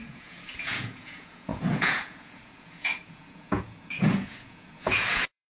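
Footsteps on a hard floor: sharp, slightly ringing clicks about once a second, with rustling between them. The sound cuts out completely for a moment near the end.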